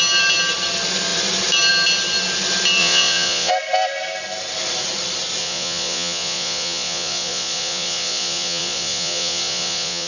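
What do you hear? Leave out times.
Steam locomotive whistle blowing as a chord of several tones.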